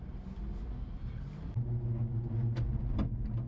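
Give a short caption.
Kei mini truck's small engine heard from inside the cab, running steadily on the road with light rattles.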